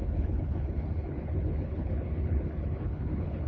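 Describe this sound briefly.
GAZelle van's engine and road noise heard inside the cab while driving: a steady low drone.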